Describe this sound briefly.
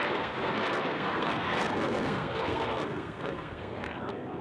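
Roar of a Blue Angels F/A-18 Super Hornet's jet engines as it makes a pass.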